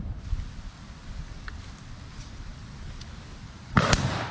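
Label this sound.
shotgun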